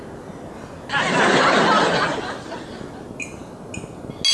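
A breathy, unvoiced snicker lasting about a second and a half. It is followed by a few faint clinks and one sharp clink near the end: a metal fork against a ceramic plate.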